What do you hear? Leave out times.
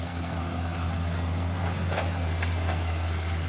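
Caterpillar 320C long-reach excavator's diesel engine running steadily with a deep hum as the machine works its bucket to level soil.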